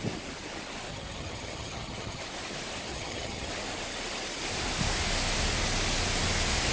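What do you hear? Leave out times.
Steady rushing hiss of water leaking through the Oroville Dam main spillway gates.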